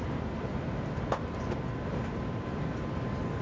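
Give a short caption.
Cabin noise of the Shanghai Transrapid maglev train running at just over 300 km/h and still gaining speed.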